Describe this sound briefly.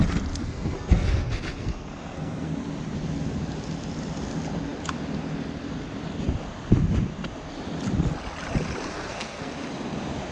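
Wind blowing on the microphone over choppy sea water, with waves lapping against a plastic fishing kayak.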